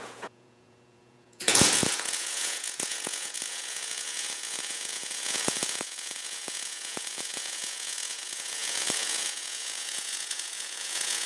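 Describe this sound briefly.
MIG welding arc from a Millermatic 350P running a square-groove butt weld on mild steel at 20 volts and 220 inches per minute wire feed.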